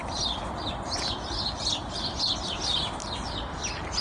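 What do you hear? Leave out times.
Songbirds singing.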